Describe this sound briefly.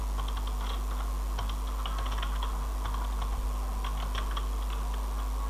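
Computer keyboard typing: irregular, quick keystrokes in short runs with small pauses, over a steady low hum.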